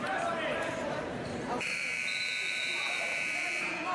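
Gym scoreboard buzzer sounding one steady tone for about two seconds, starting about halfway through, signalling that the wrestling period's clock has run out.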